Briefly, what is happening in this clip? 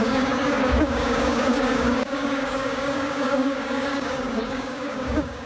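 A dense swarm of wasps buzzing around their papery nest as a loud, steady drone at an even pitch.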